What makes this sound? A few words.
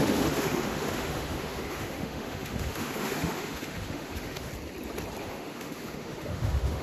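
ocean waves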